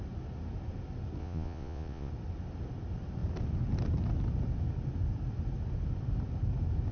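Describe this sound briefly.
Steady low engine and road rumble inside the cabin of a 2011 Acura TSX driving on snowy roads, with a few brief swishes.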